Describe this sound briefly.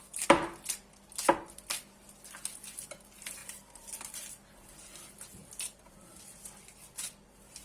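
Gloved hand kneading a sticky date and walnut mixture in a glass bowl: soft squishing and rustling, broken by a few sharp knocks against the glass.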